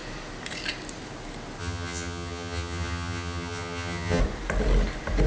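Two metal spoons scooping soft mashed-potato and bacon filling into hollowed potato skins: faint squishy scrapes with a few light clicks of metal. Near the end come several dull low thumps.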